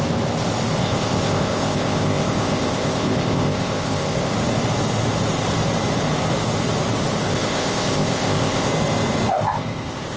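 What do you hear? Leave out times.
Cabin noise of a Cessna Caravan single-engine turboprop on final approach with flaps down: a loud, steady engine-and-propeller drone mixed with wind rush.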